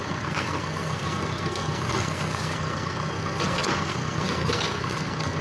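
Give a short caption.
John Deere 6115M tractor's four-cylinder diesel engine running steadily while it powers a timber trailer's hydraulic loading crane.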